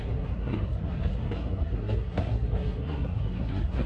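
R32 subway car running on the track: a steady low rumble with irregular clacks of the wheels over rail joints, heard from inside the car, with passengers talking.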